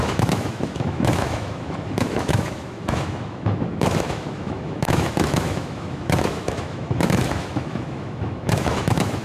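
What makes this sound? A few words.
fireworks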